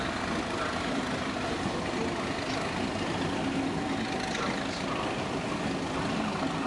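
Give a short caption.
Class 37 diesel locomotive 37421 pulling away at the head of a rake of coaches, its English Electric V12 engine running under power, with the coaches' wheels rolling over the rails.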